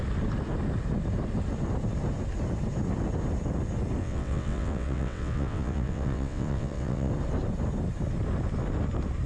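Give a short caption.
Steady rush of wind on the microphone while riding a bicycle.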